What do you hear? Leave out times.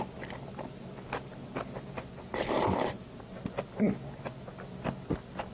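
A person eating Jjapaghetti instant black-bean noodles: a few short slurps of the noodles broken by short coughs, as the spicy kimchi seasoning catches in his throat.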